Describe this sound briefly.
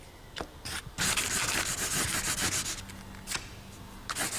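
A dark drawing stick scrubbed fast back and forth across paper, laying down a grainy tone. It comes in two long stretches.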